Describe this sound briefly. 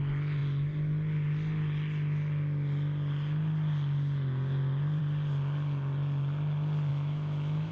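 A John Deere farm tractor's diesel engine runs at high revs under heavy load while pulling a weight sled, a loud steady drone.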